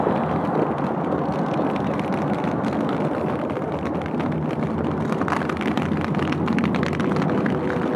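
Fireworks going off continuously: dense crackling and popping from aerial bursts and spark fountains over a steady low rumble.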